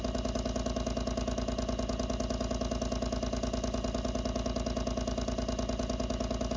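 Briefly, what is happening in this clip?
Loud pump running steadily, picked up by a microphone inside the pump's own enclosure: a constant hum with a fast, even pulse.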